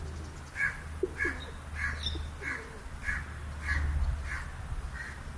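A bird calling over and over: a regular series of about eight short calls, a little under two a second, over a steady low background hum.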